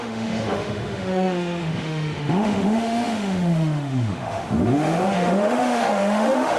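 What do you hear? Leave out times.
Rally cars, among them a BMW E30 M3, driven hard one after another past the roadside, engines revving up and falling back over and over through gear changes and braking.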